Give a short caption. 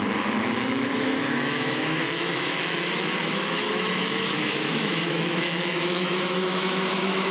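Pure Stock race cars running at speed around a short oval track, several engines overlapping, their pitch rising and falling as the cars go through the turns and onto the straights.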